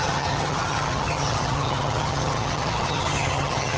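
Steady outdoor background noise with faint bird chirps a few times.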